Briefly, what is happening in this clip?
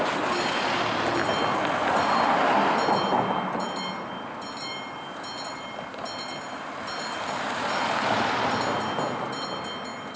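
Level-crossing warning bell ringing in rapid, even strokes while the barriers come down.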